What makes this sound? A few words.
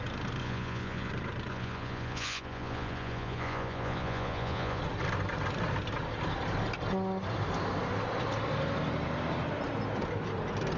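truck engine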